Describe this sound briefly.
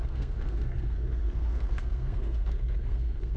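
Wind buffeting a GoPro's microphone during a fast mountain-bike descent: a loud, steady low rumble, with the scattered clicks and knocks of the bike rattling and its tyres running over the dirt trail.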